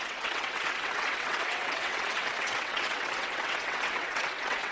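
A congregation applauding.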